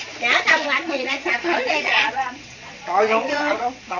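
People talking, with a faint sizzle of frying underneath.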